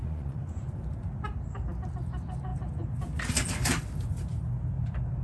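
Backyard chickens clucking softly, with a brief loud flurry of wing flapping about three seconds in, over a steady low rumble.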